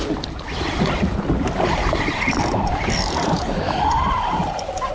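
Boat's motor running at sea under wind and water noise, with scattered clicks and a wavering whine that rises and falls in the second half.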